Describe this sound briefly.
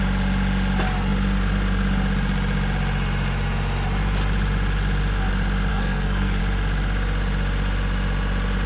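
Kioti compact tractor's diesel engine running steadily while its front loader and pallet forks work at a pallet of cement bags, with a few light knocks.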